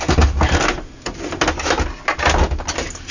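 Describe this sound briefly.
Handling noise from a heavy plastic-cased Power Macintosh all-in-one computer being lifted, moved and set down: a string of knocks, clicks and low thumps.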